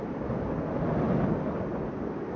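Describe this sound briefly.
Strong wind blowing in gusts: a deep, low-pitched rush that swells and eases.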